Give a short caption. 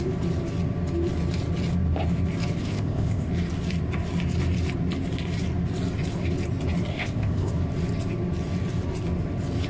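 Wooden pestle crushing and grinding fresh sweet corn kernels on a wooden plate: many rapid, uneven soft knocks and wet squishing of kernels, over a steady low hum.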